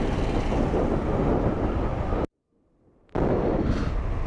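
Motorcycle on the move, with engine, road and wind noise heavy on the microphone. The sound cuts out abruptly for about a second halfway through, then comes back at the same level.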